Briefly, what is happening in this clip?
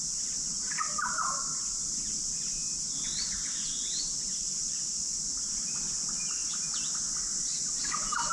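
Outdoor bush ambience.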